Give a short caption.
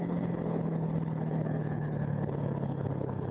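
A Kawasaki Ninja 300's parallel-twin engine running while the bike rides along, heard over road and wind noise.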